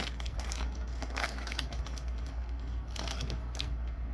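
Foil wrapper of a trading card pack crinkling and tearing as it is ripped open along the crimped seam. The crackling comes in bursts, busiest near the start and again about three seconds in.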